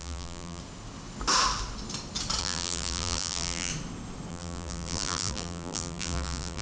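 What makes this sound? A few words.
wire handling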